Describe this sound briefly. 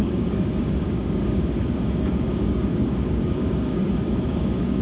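Steady jet engine and airflow noise inside the cabin of an Embraer 195-E2 climbing after takeoff, heard from a window seat beside the wing. It is mostly a deep, even rumble with a faint steady whine above it.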